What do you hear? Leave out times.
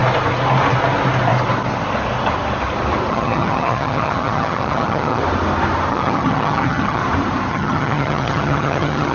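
Dapol OO gauge class 73 model locomotive running on layout track.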